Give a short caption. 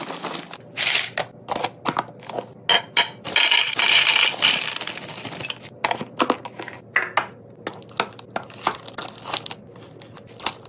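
Dry snacks poured from a bag into a clear plastic bin: pretzels and crackers rattling and clicking against the plastic and each other, with the bag crinkling.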